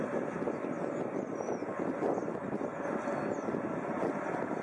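Distant jet airliner engines running on the ground: an even rushing noise with a constant hum. Faint bird chirps sound above it.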